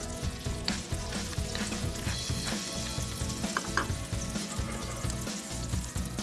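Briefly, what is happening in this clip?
Butter and onions sizzling steadily in a stainless steel sauté pan over a gas flame while they are stirred with a wooden spoon, with a few sharp clicks.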